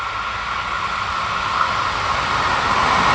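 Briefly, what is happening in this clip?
Train approaching on the line: rolling rail noise with a steady high whine, growing steadily louder.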